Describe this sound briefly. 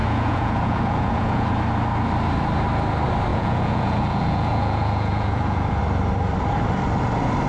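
Royal Enfield Himalayan's single-cylinder motorcycle engine running steadily at low revs while riding, with wind rushing over the camera microphone.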